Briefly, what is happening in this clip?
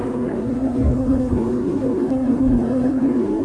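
A steady, low droning hum made of several pitched tones held together without a break.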